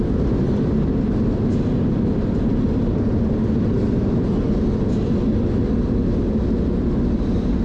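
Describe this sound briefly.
A moving freight train heard from inside a boxcar with its door open: a steady, loud, low rumble of the wheels on the rails and the rattling car body.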